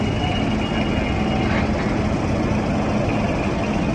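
Heavy mining machinery running steadily in an open-pit mine, a continuous low drone with a hum.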